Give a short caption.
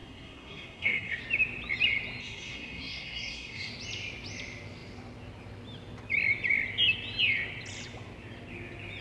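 Chicken pieces shallow-frying in hot oil in a nonstick pan: the oil sizzles and crackles throughout.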